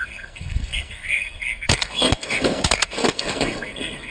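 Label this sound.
ducks, shotguns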